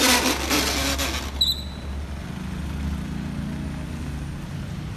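A Toyota Corolla sedan passing close on a wet road: a loud hiss of tyres on wet asphalt, a brief high squeak about one and a half seconds in, then the low hum of its engine as it pulls away.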